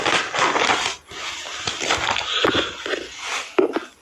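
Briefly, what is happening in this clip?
Irregular crackling and rustling from a hand-held phone's microphone being rubbed and handled.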